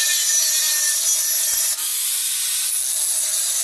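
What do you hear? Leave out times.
Electric angle grinder with an abrasive cutting disc cutting slots into a cement shell, a steady gritty grinding hiss over the motor's whine.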